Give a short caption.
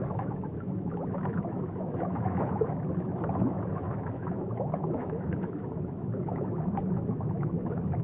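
Steady low underwater rumble of bubbling, gurgling water, with many small pops throughout.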